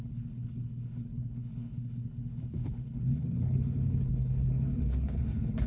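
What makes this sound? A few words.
car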